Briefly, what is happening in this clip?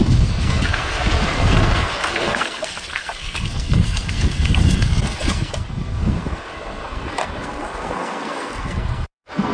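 Water swishing and splashing as rice is washed by hand in a mess tin dipped in a shallow stream of spring water, with wind rumbling on the microphone.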